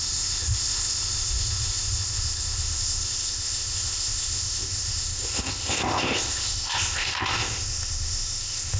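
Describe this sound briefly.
Steady low workshop hum with faint hiss.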